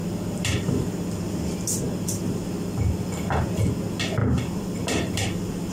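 Light knocks and clicks of carrot sticks and green pepper pieces being put into a glass jar by hand, about nine scattered taps with the loudest a little under four and a half seconds in.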